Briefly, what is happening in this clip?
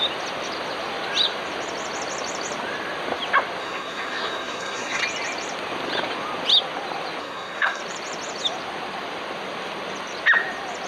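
Songbirds chirping: scattered single chirps over a steady outdoor hiss.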